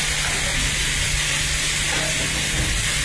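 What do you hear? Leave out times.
Steady sizzling of T-bone steak grilling.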